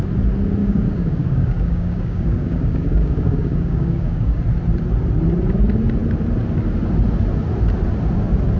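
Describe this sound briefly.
Street traffic: engines of passing motor vehicles, their pitch rising and falling as they go by, over a steady low hum.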